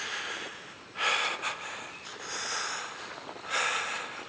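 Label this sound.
footsteps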